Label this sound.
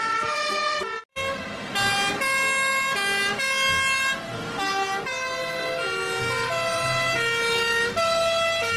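fire engine siren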